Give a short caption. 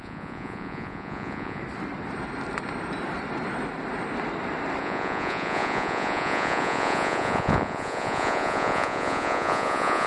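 New York City subway train approaching through the tunnel and pulling into the station, its rumble growing steadily louder.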